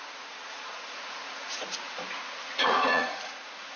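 A steel hitch plate being shifted on a steel welding table: a faint tick just before two seconds in, then a brief metallic scrape and clink a little before three seconds in, over low room hiss.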